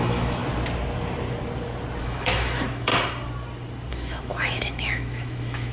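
Two sharp clicks of a door latch about half a second apart, a door being opened and shut, over a steady low hum.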